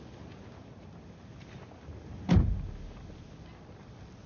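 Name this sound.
thump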